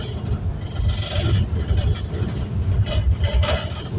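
Bus cabin noise while riding: a steady low engine and road rumble, with two brief louder rattling noises, about a second in and again near the end.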